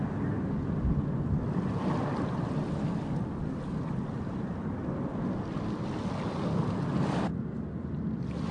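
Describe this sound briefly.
Ocean surf on a beach.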